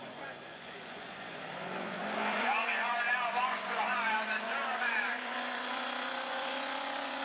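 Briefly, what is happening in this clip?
Chevrolet Silverado's Duramax V8 turbo-diesel under full load pulling a sled.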